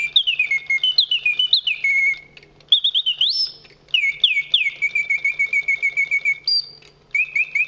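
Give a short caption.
Karl Griesbaum singing bird cage automaton whistling its mechanical birdsong through a bellows-blown piston whistle. Phrases of rapid chirps, up-and-down warbles and level runs of quick repeated notes are broken by short pauses, with a faint low hum underneath.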